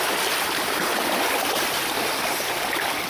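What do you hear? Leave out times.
Lake water splashing and sloshing as swimmers move beside an inflatable towable tube and one climbs up onto it, with a few brief faint voice-like calls.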